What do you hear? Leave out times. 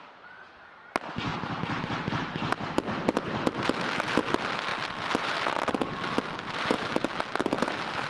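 Aerial fireworks bursting and crackling in a dense, rapid barrage of pops and bangs.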